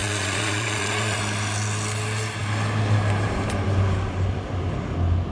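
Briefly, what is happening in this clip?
1977 MG Midget's 1500 cc four-cylinder engine running as the car drives past and away.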